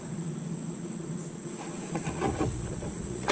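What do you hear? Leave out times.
Steady high-pitched chirring of insects, with a few sharp little clicks of a stainless-steel Leatherman Wave Plus multitool being handled.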